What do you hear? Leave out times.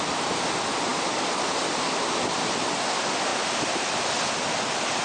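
Fast-flowing floodwater rushing steadily and loudly.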